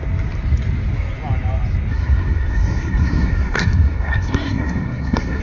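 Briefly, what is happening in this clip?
Ballfield ambience with wind rumbling on the microphone and scattered voices.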